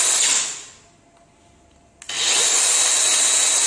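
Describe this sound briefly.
Makita DUC252 36-volt cordless chainsaw revving with its chain running free, in two trigger bursts.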